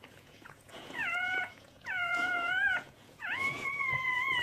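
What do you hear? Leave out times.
Newborn puppies crying in a string of short, high, wavering squeaks, one after another, some bending up and down in pitch.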